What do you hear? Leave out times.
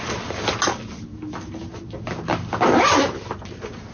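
Zipper on a fabric toiletry bag being pulled closed in a few short strokes.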